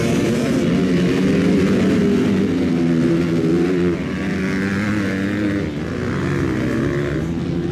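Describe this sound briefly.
Several motocross bikes racing, their engines revving up and down over and over as they take a jump, with more than one bike heard at once.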